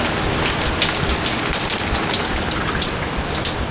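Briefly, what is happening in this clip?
Rain falling on wet paving and foliage.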